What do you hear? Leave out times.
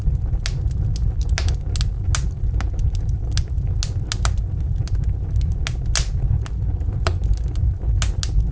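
Wood fire crackling: irregular sharp pops and snaps, some much louder than others, over a steady low rumble.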